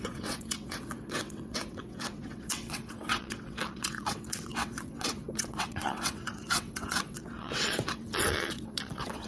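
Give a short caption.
Close-up mouth sounds of a person eating instant noodles: many small wet clicks of chewing, broken by several louder slurps.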